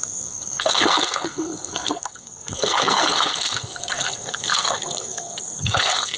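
Shallow water splashing and sloshing in the bottom of a wooden canoe as a large thorny catfish (Megalodoras uranoscopus) is handled in it. The splashes come in several irregular bursts, the loudest about three seconds in.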